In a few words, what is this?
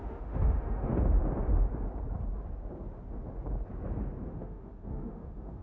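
rumble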